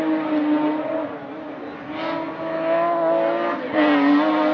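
Hillclimb race car's engine running hard at high revs, with brief dips in pitch at gear changes about two seconds in and again nearly four seconds in.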